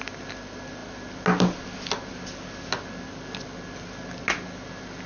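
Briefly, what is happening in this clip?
Felt-tip markers being handled while switching colours.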